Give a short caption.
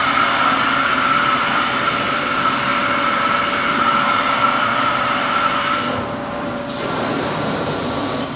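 Hot-water extraction carpet-cleaning wand, a steady suction hiss that dips and swells with each stroke over the carpet.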